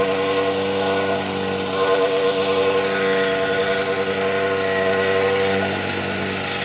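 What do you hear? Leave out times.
Vibrating plate compactor running steadily as it is walked over a fresh gravel path, its engine and vibrating plate compacting the stone.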